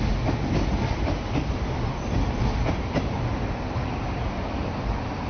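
Chiba New Town Railway 9200 series electric train pulling out of the station, a steady low rumble with irregular clacks of its wheels over rail joints. It grows a little quieter near the end as the last car draws away.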